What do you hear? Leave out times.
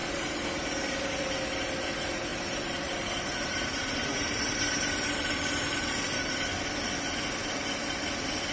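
Electric-motor-driven Roots-type air blower (Blowvac) for fish-tank aeration running steadily: a continuous machine hum and rush of air with several steady whining tones, gradually growing louder.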